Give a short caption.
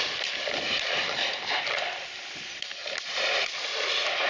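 Shotgun shots from a line of guns firing at driven partridges: about seven sharp reports, some in quick pairs.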